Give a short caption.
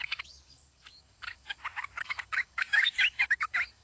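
Stripe-throated bulbul nestling begging while being fed.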